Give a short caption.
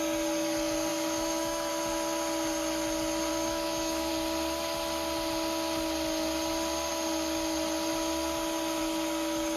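Vacuum running and driving a 3D-printed air turbine and plastic gear transmission: a loud, steady multi-tone whine at full speed.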